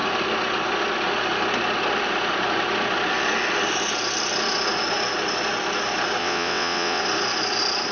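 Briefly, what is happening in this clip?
Milling machine spindle running a four-flute carbide end mill at about 1600 RPM, cutting a slot in a metal bar.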